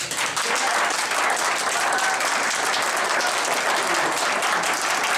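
Indoor audience applauding, many hands clapping together; it breaks out suddenly and holds at a steady level.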